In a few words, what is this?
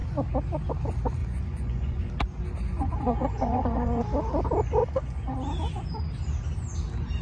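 chicken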